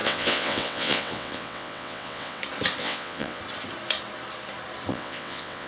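Cats' paws knocking and skittering on a hardwood floor as they chase and wrestle, a string of sharp light thumps over a steady hiss. It cuts off suddenly near the end.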